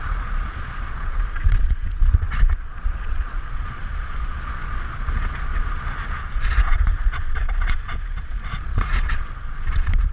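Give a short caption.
Wind rushing and buffeting over a helmet-mounted GoPro Hero 3 as a mountain bike descends a rough dirt trail, with the bike rattling and knocking over bumps. There are scattered sharp knocks.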